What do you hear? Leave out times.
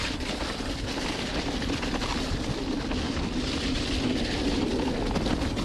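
Giant Reign E+ electric mountain bike descending a wet, muddy trail: steady tyre noise on mud with the bike rattling over the rough ground.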